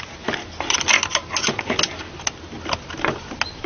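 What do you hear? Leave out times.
Small metal tool clicking and scraping against the toothed cog and baseplate inside a Renault 4 distributor as the vacuum advance cog is prised upwards.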